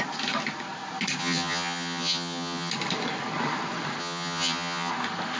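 Lego bricks clicking as they are pressed onto one another: about half a dozen short, sharp snaps at irregular intervals.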